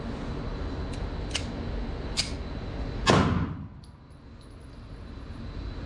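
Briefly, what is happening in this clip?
Taurus PT-92 AFS 9mm semi-automatic pistol fired about fifteen times in an indoor range, each shot sharp with a short echo.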